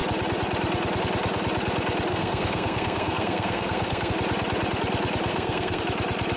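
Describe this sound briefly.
Small old diesel engine running steadily and smoothly while driving a field water pump, with a rapid, even firing beat. Water gushing from the pump's outlet pipe adds a steady splash.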